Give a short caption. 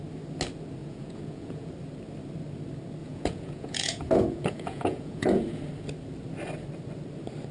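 Scattered small clicks and taps of hands handling wires and a roll of vinyl electrical tape on a tabletop.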